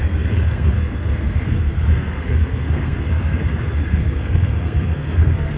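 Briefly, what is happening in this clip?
Passenger train running, heard from inside the carriage as a steady low rumble through a phone's microphone.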